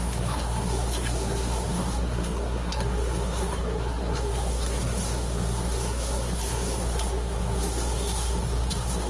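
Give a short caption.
Close-up eating sounds of chicken adobo and rice eaten by hand: chewing, with scattered small wet clicks and lip smacks, over a steady low hum that is the loudest thing throughout.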